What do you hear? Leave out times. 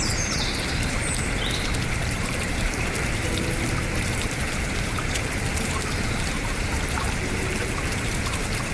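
Shallow stream running over rock ledges in small cascades, a steady rush of water. Birds chirp briefly a few times over it.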